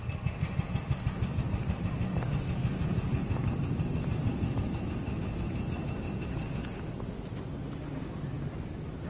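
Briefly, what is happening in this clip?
Insects buzzing in the trees: a steady high chorus with a lower pulsing trill that comes and goes.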